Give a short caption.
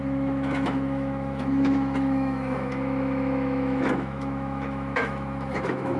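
Hydraulic fly ash brick machine running: a steady hum from its motor and hydraulic pump.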